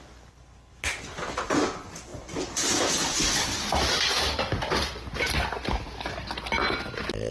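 Dogs eating raw meat from stainless-steel bowls on a hard floor. The metal bowls give sharp clinks and knocks, the first about half a second in, with scraping and eating noises in between.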